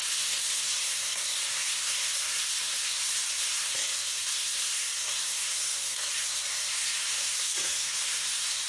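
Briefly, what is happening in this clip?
Chicken and shredded lemongrass sizzling as they are stir-fried in a stainless steel wok: a steady frying hiss.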